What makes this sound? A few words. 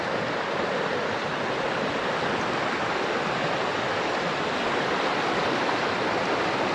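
stream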